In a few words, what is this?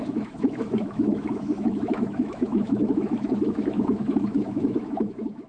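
water spray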